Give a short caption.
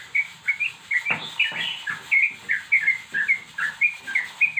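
Young yellow-vented bulbul (trucukan) chirping.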